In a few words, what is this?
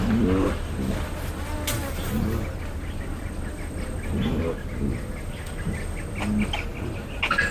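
mandrill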